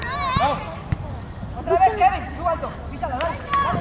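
High-pitched voices shouting in short, untranscribed bursts on a youth football pitch, three times over.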